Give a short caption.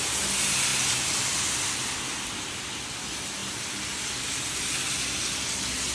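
Steady rain, with vehicles passing on a wet road.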